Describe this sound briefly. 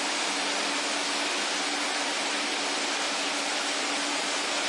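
PET bottle label separator and its feed conveyor running: a steady, even rush of machine noise with a constant hum.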